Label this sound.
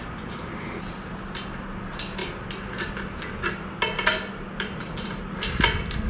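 bicycle wheel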